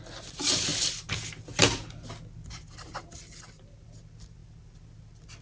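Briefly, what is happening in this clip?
A marker pen scratches a line along a plastic ruler on pattern paper.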